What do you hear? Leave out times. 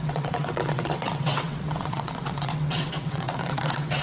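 Scissors cutting through a sheet of watercolor paper: a faint, irregular string of short snips and crinkles.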